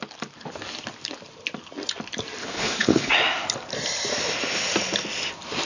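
A person chewing a super-hot Jolochip chip with small crunching clicks while sniffing and blowing hissing breaths through the mouth against the chilli burn. A long hissing breath runs from about three and a half seconds in, and the loudest breath comes near the end.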